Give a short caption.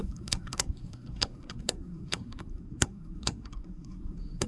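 Snowmobile engine idling low and steady.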